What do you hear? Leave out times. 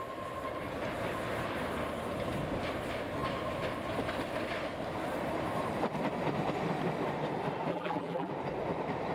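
Narrow-gauge slate wagons of a Ffestiniog Railway slate train rolling steadily along the track, heard from on board: continuous wheel-on-rail running noise at an even level.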